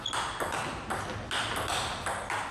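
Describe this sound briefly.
Table tennis rally.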